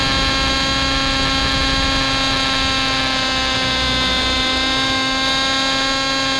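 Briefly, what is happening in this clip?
Thunder Tiger Raptor 50 Titan nitro RC helicopter's engine and rotors, heard from a camera mounted on the helicopter. They run at a steady high pitch.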